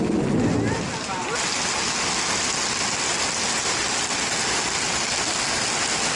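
Heavy rain pouring down and splashing on a wet paved street: a steady hiss, which becomes denser and brighter about one and a half seconds in. A brief loud low noise stands out in the first second.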